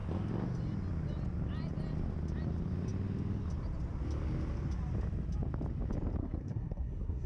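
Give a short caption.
Kymco Xciting 250 maxi-scooter's single-cylinder engine running while riding in city traffic, its pitch rising and falling with the throttle.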